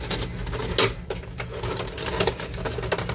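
Plastic parts of a disassembled HP Deskjet printer being handled as its front door panel is pushed loose: a run of light plastic clicks and scrapes, with one sharper click about a second in.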